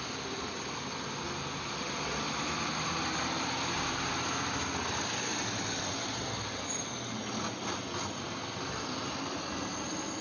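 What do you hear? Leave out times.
Diesel engine of a Sinotruk Howo concrete mixer truck running as it drives by on the road.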